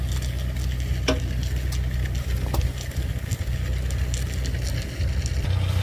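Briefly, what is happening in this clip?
Sugarcane juice boiling hard in a large open pan, a crackling sizzle of bursting bubbles as it is cooked down for sugar.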